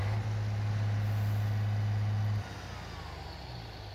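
MAN 19.422 tractor unit's six-cylinder diesel engine idling, a steady low drone heard up close, which drops in level about two and a half seconds in.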